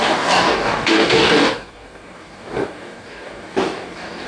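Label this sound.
scraping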